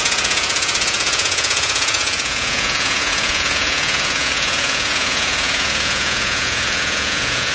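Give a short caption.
Air-over-hydraulic cab-tilt pump on an Oshkosh HT tractor running steadily with a rapid, even pulsing as it raises the truck's cab.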